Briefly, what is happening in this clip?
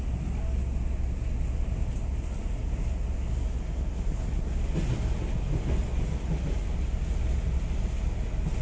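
Steady low rumble of a moving passenger train heard from inside the carriage.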